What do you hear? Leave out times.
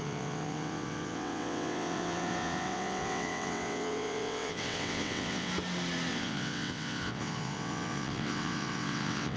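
Westfield sports car's engine driven hard on a race circuit, heard from onboard the open cockpit: the engine note climbs through the revs, drops back at each gearchange or lift for a corner, and climbs again, over and over.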